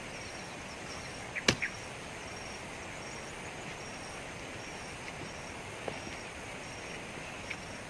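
A single sharp crack of wood about one and a half seconds in, as a tree stump is pried and levered out of the soil with a long pole, with a fainter knock later on. Behind it is a steady outdoor hiss with a faint high chirp repeating about twice a second.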